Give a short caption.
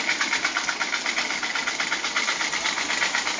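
Small single-acting rotary-valve model steam engine running fast: a rapid, even beat from the engine with a steady steam hiss underneath.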